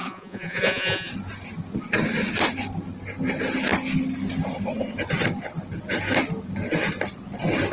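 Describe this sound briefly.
Hand food-preparation sounds.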